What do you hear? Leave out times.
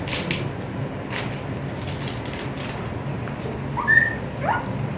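Young puppies whimpering, with a few short, high squeaks.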